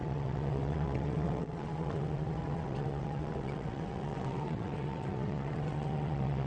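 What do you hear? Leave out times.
1950s Ford 4x4 pickup's engine running steadily while the truck drives slowly up a rocky dirt trail, its pitch wavering a little, with scattered clicks and knocks over it.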